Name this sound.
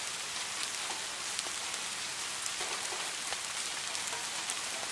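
rain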